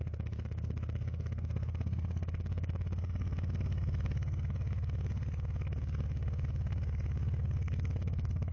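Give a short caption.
A motorcycle riding on a gravel road: a steady low engine drone with road rumble.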